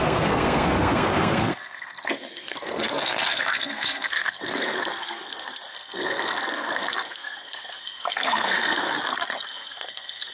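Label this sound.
underwater ambience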